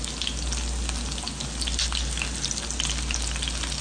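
Potato-starch-coated chicken pieces frying in hot vegetable and sesame oil in a cast-iron skillet: steady sizzling with a dense crackle of spitting pops, one sharper pop about one and a half seconds in.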